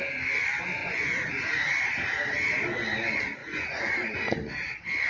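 Crows cawing over and over, about three calls a second, over the hiss of battered potato chops deep-frying in a wok of oil.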